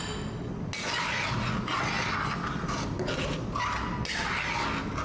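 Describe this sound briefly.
Metal spoon scraping and stirring thick chili sambal paste around a wok in irregular rasping strokes.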